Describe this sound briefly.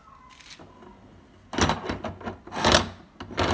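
Repeated metal clanks and knocks from a homemade rebar door latch being handled and worked, its steel bolt sliding and striking its guides, in bursts with short pauses.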